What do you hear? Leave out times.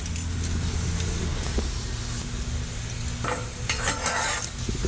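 A tower climber's metal gear, such as carabiners and lanyard hooks, clinking and clanking against the steel lattice of a communications tower during the climb, with wind rumbling on the microphone.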